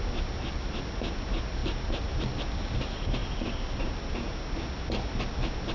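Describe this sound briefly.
Paintbrush loaded with sepia fabric paint making short strokes on cloth.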